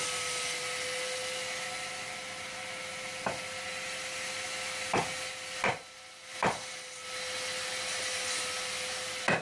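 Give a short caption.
About a dozen scattered sharp knocks and clacks as a wooden board and a perforated steel muffler core are handled and positioned in a bench vise, with a steady hum underneath.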